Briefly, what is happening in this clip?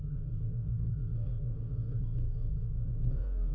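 Snowmobile engine running under throttle in deep snow.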